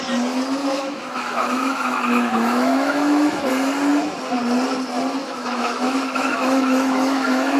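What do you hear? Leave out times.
BMW E30 drifting in circles: the engine is held high in the revs, its note wavering up and down as the throttle is worked, over the continuous squeal and hiss of the rear tyres sliding on the asphalt.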